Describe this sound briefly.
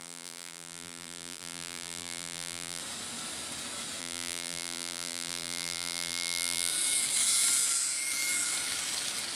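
Märklin H0 model freight train rolling over stamped-steel M-track: a steady rush of metal wheels on the rails with a faint hum underneath.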